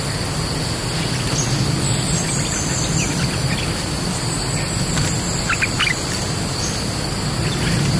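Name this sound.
bulbul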